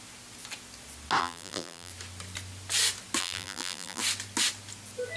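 Felt-tip marker being used on a steel shear blade: a sharp click about a second in, then several short scratchy strokes of the marker across the metal, and a knock near the end.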